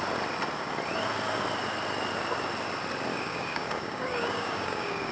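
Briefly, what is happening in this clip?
1982 Yamaha XJ650 motorcycle under way, its air-cooled inline-four engine running steadily under a heavy wash of wind and road noise.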